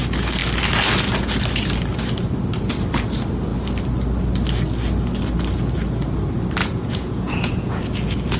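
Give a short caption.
Paper wrapper of a sterile glove packet crinkling and rustling as it is opened, unfolded and handled.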